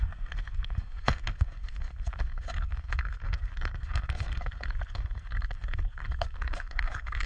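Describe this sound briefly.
Metal harness and leash clip and dog tags clinking and jangling with each step of a trotting small dog, heard up close from a camera strapped to its back, over a steady low rumble of street traffic.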